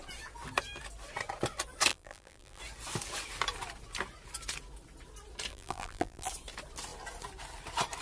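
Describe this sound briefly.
Cardboard box flaps and a paper insert being handled and torn open, rustling and crinkling in short spells, with scattered clicks and knocks as the black metal swivel TV wall-mount bracket is lifted out.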